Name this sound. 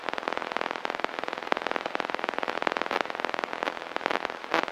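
radio static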